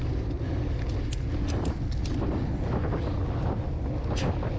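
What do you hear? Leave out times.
Steady wind rush and low rumble on the microphone of an action camera riding on a cyclocross bike at race speed, broken by a few sharp clicks and knocks.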